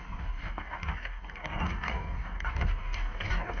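Wind buffeting a boat-mounted action camera, with water rushing along the hull of a small sailing skiff under way. It grows louder near the end as the boat heels over.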